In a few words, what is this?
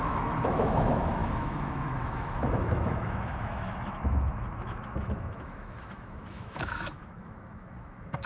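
trolling motor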